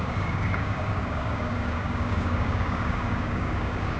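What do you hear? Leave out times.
A cargo ship's engine making a steady low rumble and hiss.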